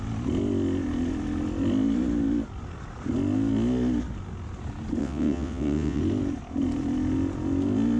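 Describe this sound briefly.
Enduro dirt bike engine under load, revving up and down in repeated surges as the throttle is opened and closed, with short dips in between.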